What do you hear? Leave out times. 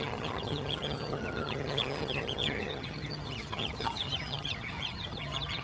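Ducklings peeping: many short, high cheeps from several birds at once, overlapping without a break.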